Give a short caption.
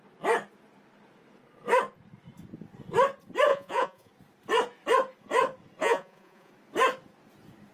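A large shepherd-type dog barking repeatedly at the turning drum of a front-loading washing machine: about twenty sharp single barks, some in quick runs of two or three.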